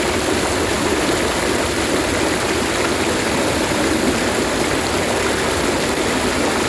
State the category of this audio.
Soundscapes > Nature